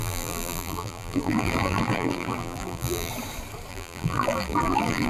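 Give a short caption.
Scuba diver breathing through a regulator underwater.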